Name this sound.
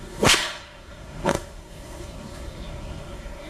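whip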